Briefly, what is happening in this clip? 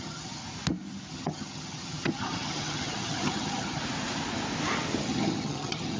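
Cleaver chopping on a wooden chopping board.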